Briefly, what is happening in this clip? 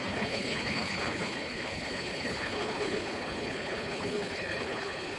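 Narrow-gauge passenger coaches rolling past on the rails, with a thin wheel squeal over the rumble.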